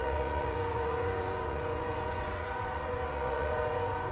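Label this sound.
horn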